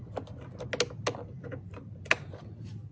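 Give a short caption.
Scattered light clicks and knocks as the scooter's rear brake lever and kick-starter are worked, over a low steady hum.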